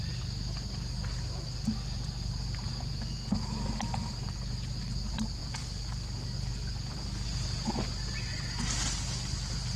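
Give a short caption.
Steady, high-pitched insect drone, with a few short sharp clicks.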